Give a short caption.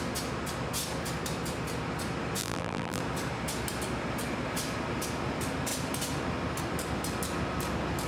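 Amtrak GE Genesis P42DC diesel locomotive No. 113 idling at a standstill.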